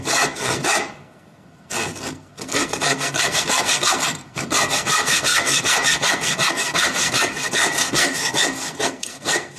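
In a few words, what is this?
hand saw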